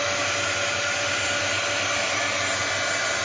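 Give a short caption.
Handheld craft heat gun running steadily: a rush of blown air with a faint steady whine. It is lightly fusing brushed-on beeswax encaustic paint to smooth out the brush strokes.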